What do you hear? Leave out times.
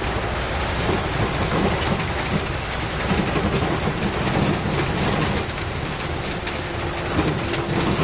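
A road vehicle driving on a wet road, heard from on board: a steady hiss of tyres on wet asphalt over the engine's drone, with a faint steady whine that comes and goes.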